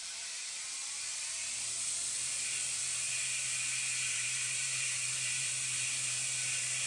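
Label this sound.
belt grinder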